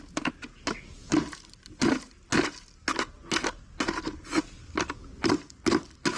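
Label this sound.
clay pot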